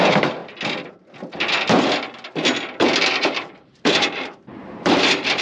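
Dented steel truck hood being stomped on with work boots to flatten it: about eight loud metal bangs, roughly one a second.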